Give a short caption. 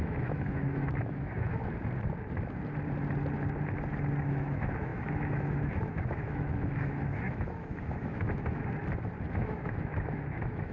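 Jet ski running at speed across open water.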